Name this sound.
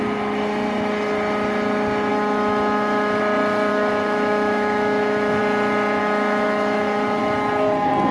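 ship horn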